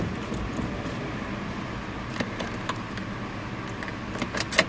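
Light clicks and taps of the metal-and-plastic ignition switch and lock cylinder assembly being handled and seated in the steering column: one sharp click at the start, then scattered small clicks in two clusters, over a steady low hum.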